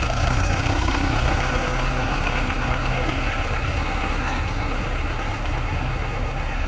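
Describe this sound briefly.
JCB 3DX backhoe loader's diesel engine running steadily.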